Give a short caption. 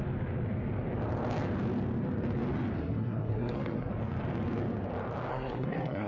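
F-16 fighter's jet engine on afterburner, a loud steady rumble as the jet climbs away.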